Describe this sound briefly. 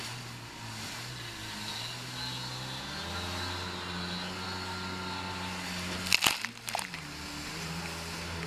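Jet ski engine running under the rider, its pitch repeatedly dropping and climbing again as the throttle is eased off and opened, with water rushing against the hull.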